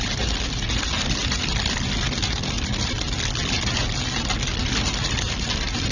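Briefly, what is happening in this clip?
Heavy rain pelting a moving car, a dense steady patter of many fine drops over the low rumble of the car and its tyres on the wet road.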